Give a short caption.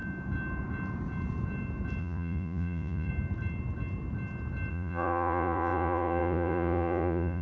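BNSF freight locomotive horn blowing the grade-crossing signal as the train approaches: long, long, short, long, with the last blast held longest.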